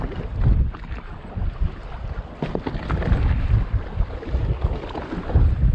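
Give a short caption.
Wind buffeting the microphone in gusts over choppy sea water splashing and slapping against the side of a wooden fishing pirogue.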